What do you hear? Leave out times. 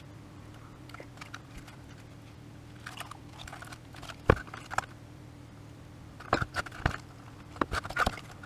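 Irregular plastic clicks, crunches and scrapes as the plastic housing of a Siemens VDO BSM fuse box is pried and scraped apart with a metal pick and screwdriver. A steady low hum runs underneath.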